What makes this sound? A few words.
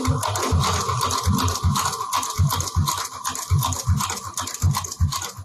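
sewing machine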